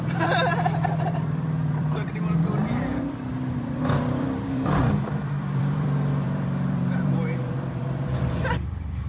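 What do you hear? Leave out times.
Dodge Challenger R/T's 5.7-litre Hemi V8 heard from inside the cabin while driving in town traffic. Under the steady drone its pitch rises and falls several times as the car accelerates and eases off.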